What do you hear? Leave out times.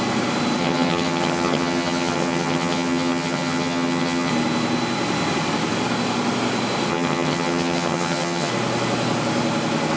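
Plastic recycling extruder line running: a steady machine drone with a low hum and a thin, constant high whine.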